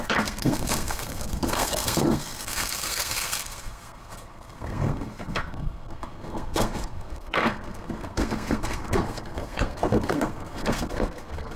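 Cardboard mini-helmet box being opened by hand: a run of short scrapes, rustles and knocks of cardboard, with a longer tearing stretch about one and a half to three and a half seconds in.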